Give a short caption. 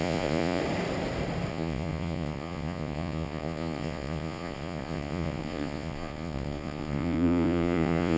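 Outboard motor driving a small boat under way.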